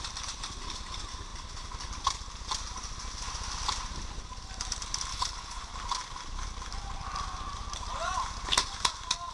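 Paintball markers firing in scattered single pops, over a low rumble, with distant voices calling near the end.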